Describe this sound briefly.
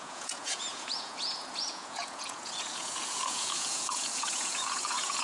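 Canned lemon sour poured into a metal camping mug, with light clinks of can and mug.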